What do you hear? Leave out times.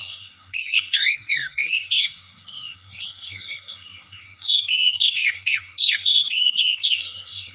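Oriental magpie-robin singing.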